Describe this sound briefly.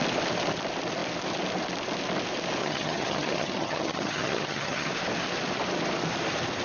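Severe hail falling heavily, a dense steady hiss of hailstones striking roof, pavement and grass, mixed with rain. It shifts slightly in tone a few times.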